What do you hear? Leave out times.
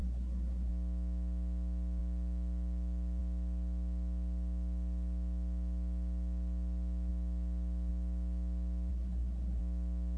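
Steady electrical mains hum, a low buzz with its overtones that never changes. No game sounds come through it.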